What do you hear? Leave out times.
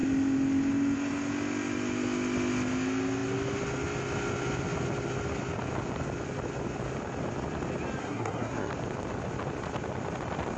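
1989 Mercury Black Max XR4 150 hp V6 two-stroke outboard running at wide throttle as the bass boat accelerates.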